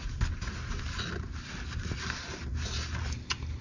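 Shop towel rubbing and wiping the inside of a front differential case half, a soft scrubbing rustle with a few small clicks, over a low steady hum.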